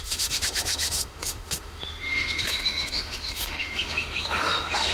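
A quick run of scraping, rustling noises over the first second and a half, then small birds chirping from about two seconds in.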